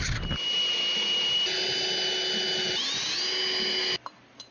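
Electric drill motor whining steadily while boring a hole in a steel block. Its pitch sags and recovers about three seconds in as the bit loads up, and it stops abruptly near the end. A brief low rumble of the truck cab comes just before the drilling starts.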